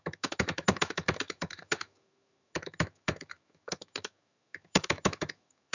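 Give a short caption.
Typing on a computer keyboard.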